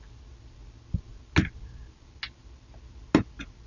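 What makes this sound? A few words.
cable connector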